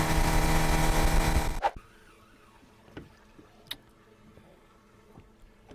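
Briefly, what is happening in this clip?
Yamaha four-stroke outboard motor running at speed with the boat planing, mixed with wind and rushing wake water.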